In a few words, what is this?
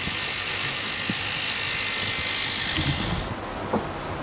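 cricket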